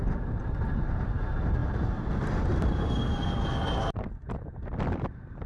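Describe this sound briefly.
Fairchild Republic A-10 Thunderbolt II's twin TF34 turbofan engines at takeoff power as the jet rolls and lifts off.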